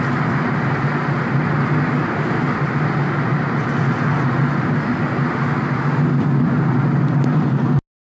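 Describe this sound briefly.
Steady engine and tyre noise of a moving car, heard from inside the cabin.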